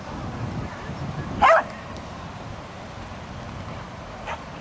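A dog barks once, loudly and briefly, about one and a half seconds in, then gives a single faint bark near the end.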